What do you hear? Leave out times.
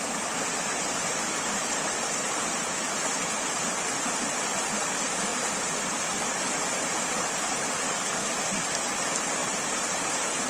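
Shallow rocky stream flowing over stones and small cascades: a steady, even rush of water.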